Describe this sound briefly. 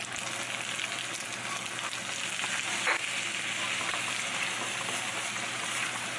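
Food sizzling steadily as it fries in a hot pan.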